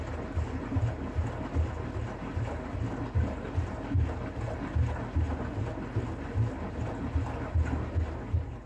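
Bosch front-loading washing machine drum turning in a hot 90 °C drum-cleaning wash, water and foam sloshing inside with irregular low thuds. The sound dies away near the end.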